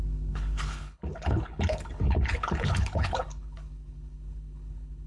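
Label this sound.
water stirring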